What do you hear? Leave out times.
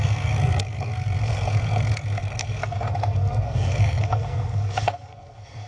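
Wind rushing over the microphone of a camera mounted on a road bike.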